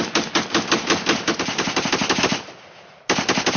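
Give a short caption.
Machine-gun fire.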